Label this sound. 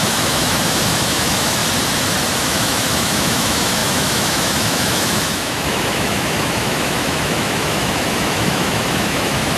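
river weir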